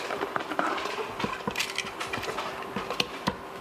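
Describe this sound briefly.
Hands pressing a cabbage leaf down onto brine-soaked shredded red cabbage in a one-gallon glass jar: irregular wet squelching and crackling clicks. A faint steady hum runs underneath.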